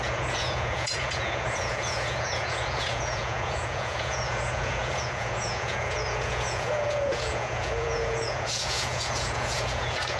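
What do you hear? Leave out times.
Sharp metal clicks and clacks as clamps are snapped onto the black metal trellis bars.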